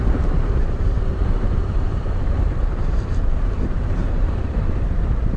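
Yamaha Ténéré 700's parallel-twin engine running steadily while riding along, mixed with wind rumble on the microphone.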